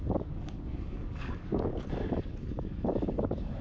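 Wind buffeting the microphone, with a few irregular footsteps squelching through wet, waterlogged mud.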